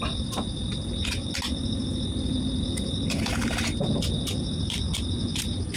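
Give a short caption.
Irregular small clicks and short scratches as the enamel is scraped off the ends of the copper magnet wire on a motorcycle stator coil, baring the copper so the wires can be joined. A steady chirring of crickets runs underneath.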